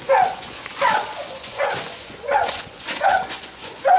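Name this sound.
dog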